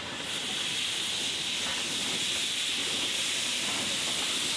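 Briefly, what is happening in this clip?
Steam locomotive letting off steam.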